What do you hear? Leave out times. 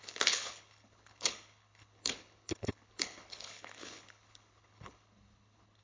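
Hands squeezing and kneading a large lump of sticky slime mixed with foam beads, giving irregular crackling and popping in clusters, with a few quiet pauses between them.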